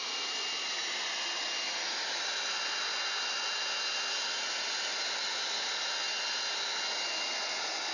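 DeWalt DXV04T wet/dry shop vacuum running steadily, a constant rush of air with a thin high whine from its motor. Its hose is set at a wall nest to suck in yellow jackets.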